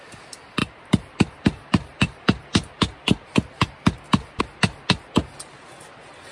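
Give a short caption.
Hatchet chopping a dry pear-wood branch held on a log chopping block, roughing out a carved fork blank.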